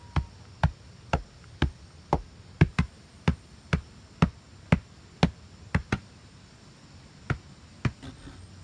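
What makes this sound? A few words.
sawing and knocking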